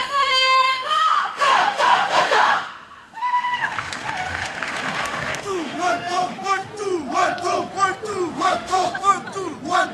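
Many trainees shouting together in unison during a military martial-arts drill, a dense mass of loud voices. After a short break about three seconds in, there is a rapid run of short, sharp shouts.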